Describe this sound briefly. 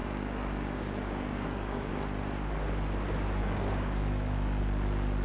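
Steady, loud hum of several fixed low tones over a dense hiss, picked up through the onboard FPV camera of a radio-controlled sailboat under sail.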